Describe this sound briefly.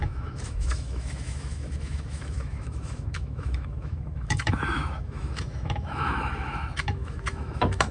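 Close-up eating sounds of a man working through a bowl of fresh red chili and rice-noodle soup: chewing and slurping, with chopsticks and a metal spoon clicking and scraping against the ceramic bowl.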